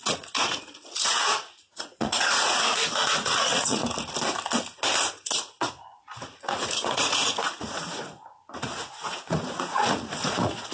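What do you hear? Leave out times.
Clear plastic packing tape being pulled off the roll and pressed and rubbed down onto a cardboard box, in repeated noisy bursts with short pauses between strips.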